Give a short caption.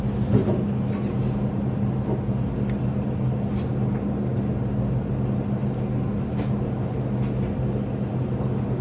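Steady low mechanical hum of commercial kitchen machinery, with a few faint knocks of a knife blade against a plastic cutting board as fish is sliced.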